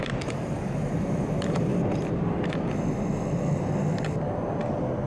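MTR M-Train electric multiple unit running along the depot tracks, heard from inside the train as a steady rumble and hum. A few sharp clicks break through it, and about three seconds in a high squeal sounds for just over a second.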